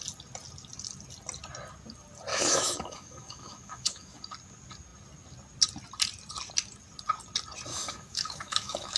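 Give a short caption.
Close-up wet eating sounds: chewing and many small irregular smacking clicks as rice mixed with masoor dal is eaten by hand, with fingers squishing the rice on a steel plate.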